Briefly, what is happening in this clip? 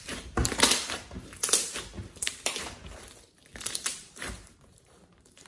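Thick slime being squeezed, folded and stretched by hand, crackling and popping in irregular spells with quieter stretches between.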